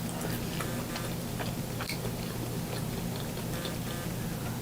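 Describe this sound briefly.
A toddler's faint mouth sounds while eating yogurt off a spoon: small lip smacks and clicks scattered through.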